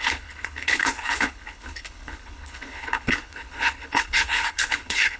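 Scissors cutting through a sheet of paper: faint, short snips at an irregular pace, with the paper crinkling between them.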